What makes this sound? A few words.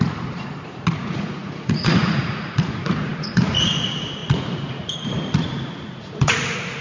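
basketball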